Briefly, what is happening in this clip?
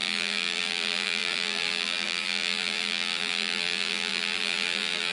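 Ford Shelby GT500's supercharged V8 running flat-out on a chassis dynamometer, wheels spinning the rollers.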